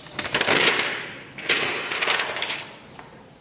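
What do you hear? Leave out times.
Paper pages of a workbook rustling as a page is turned over and the book is handled: a few light clicks.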